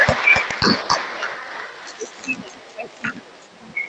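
Applause thinning out to a few scattered claps in the first second or so, then only faint small noises in the room.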